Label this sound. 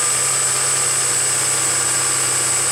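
car engine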